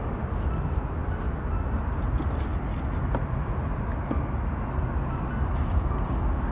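A steady, high-pitched insect trill over a low background rumble, with a couple of faint ticks near the middle.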